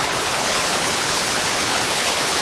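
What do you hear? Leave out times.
Heavy rain pouring onto a river's surface: a steady, even hiss that does not change.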